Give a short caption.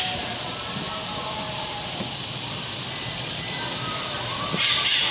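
A bird's harsh, raspy calls.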